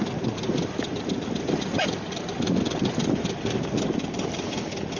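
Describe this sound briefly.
Small outboard motor on a rubber dinghy running at low speed, a steady rough rumble.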